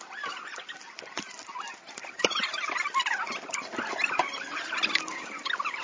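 Paper being folded and creased by hand: a busy run of crinkling and small squeaks, with scattered sharp clicks.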